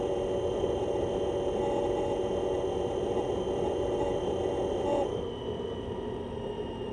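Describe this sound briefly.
Ather 450X electric scooter riding at speed: a steady whine from its electric motor and drive over road and wind noise.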